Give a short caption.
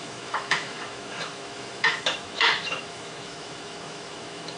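Irregular metal clinks and knocks from an outboard lower unit gear case being worked up against the motor's midsection, shifting it to line up the drive shaft splines and seat the water tube in its grommet.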